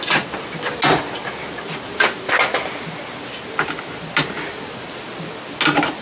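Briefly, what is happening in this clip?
Clicks and knocks of an EIKI Slim Line 16 mm film projector being set up by hand, as its reel arm is swung up and a large reel is fitted.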